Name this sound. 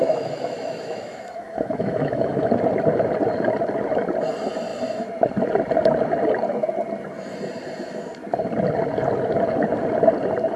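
scuba breathing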